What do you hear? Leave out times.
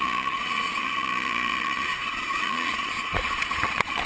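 Honda CR250 two-stroke dirt bike engine, heard close up from the bike, revving up and down as it is ridden hard along a dirt trail.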